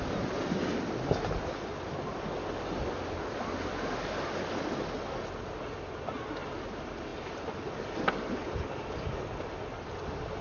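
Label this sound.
water and wind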